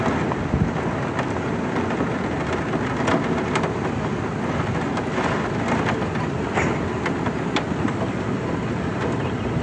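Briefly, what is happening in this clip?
Rain from a severe thunderstorm falling in a steady hiss, with scattered sharp ticks of drops striking nearby surfaces.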